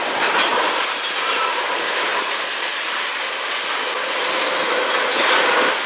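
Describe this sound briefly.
Freight train tank cars and flatcars rolling past at close range: a steady rumble and clatter of steel wheels on the rails.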